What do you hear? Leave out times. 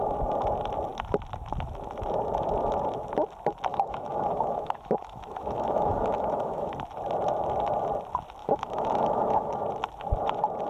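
A snorkeler breathing in and out through a snorkel, heard close up through a camera mounted on the snorkel.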